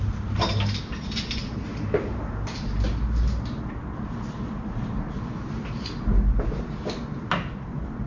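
Screwdriver prying at the gear shift shaft seal in a BMW Getrag 420G transmission case: scattered small metal clicks and scrapes, with two dull low thumps, about two and a half seconds in and about six seconds in.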